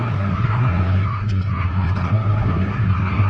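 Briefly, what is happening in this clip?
BMW M60B40 4.0-litre V8 in an E30 Touring running hard under load through a homemade stainless-steel exhaust, heard from inside the stripped cabin.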